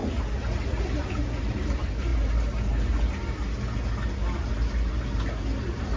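Steady running water with a low hum from the pumps and filters of the turtle tanks.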